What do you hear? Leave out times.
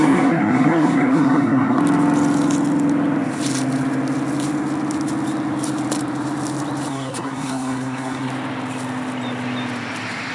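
A motor vehicle's engine running close by.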